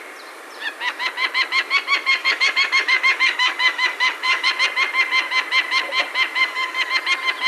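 Peregrine falcon giving its cacking call: a long, rapid run of short, even, pitched notes, about six a second, starting about half a second in.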